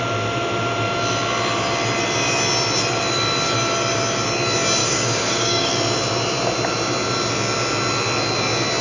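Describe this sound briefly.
Cabinet table saw switching on and running with a steady whine while a board is ripped lengthwise through the blade.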